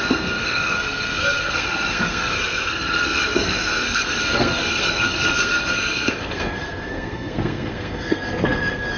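Loose-coupled goods wagons rolling slowly past on steel wheels, with a steady high squeal that shifts pitch about six and a half seconds in. Low rumble and occasional clanks under the squeal.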